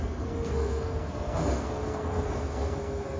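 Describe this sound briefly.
Toei Asakusa Line 5300 series subway train running.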